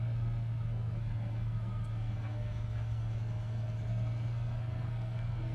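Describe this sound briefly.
Caterpillar 573C feller buncher's diesel engine running steadily as a low hum.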